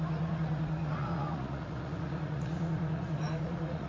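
Fire trucks rolling slowly past, their engines making a steady low drone, with faint voices in the background.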